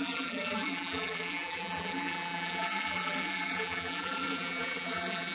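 Electric orbital sander running steadily while sanding a wooden board, a steady motor whine over noise.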